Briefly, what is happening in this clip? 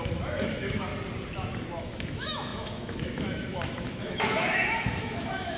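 A basketball dribbled on a hardwood gym floor, amid shouting voices in a large gym.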